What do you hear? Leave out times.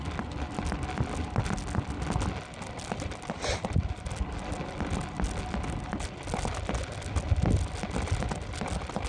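Road bicycle riding on rough asphalt, heard from a handlebar-mounted camera.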